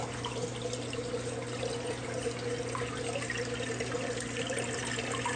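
Steady running water trickling over a low electrical hum, typical of a reef aquarium's circulation pump and flow, with a few faint ticks.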